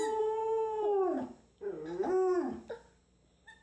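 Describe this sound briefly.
A Samoyed howling, its so-called singing.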